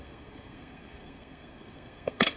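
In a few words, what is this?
slingshot target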